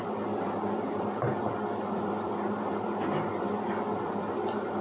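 Steady low electrical hum of room noise, with a single short knock about one and a half seconds in.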